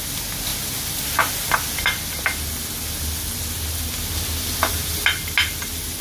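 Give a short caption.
Ground pork frying in a wok with a faint, steady sizzle.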